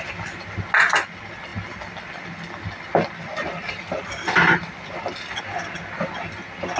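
Wooden spatula stirring thick spinach soup in a pan, knocking and scraping against the pan a few times, loudest about four seconds in, over a steady faint hiss from the simmering soup.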